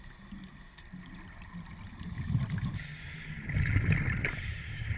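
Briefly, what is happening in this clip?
Scuba diver breathing through a regulator underwater.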